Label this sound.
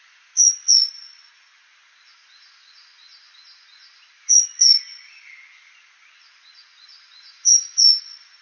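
great tit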